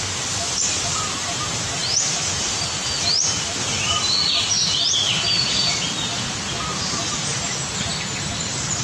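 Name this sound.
weaver bird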